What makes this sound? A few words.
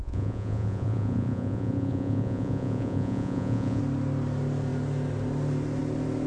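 outboard motor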